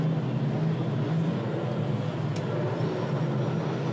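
Mercedes-Benz M117 5-litre twin-turbo V8 of a 1986 Sauber Mercedes C8 Group C car idling steadily, with no revving.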